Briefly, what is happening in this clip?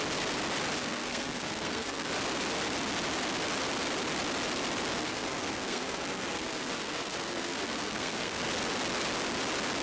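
Steady, loud rush of wind and engine noise from a motorcycle cruising at highway speed, with wind on the microphone.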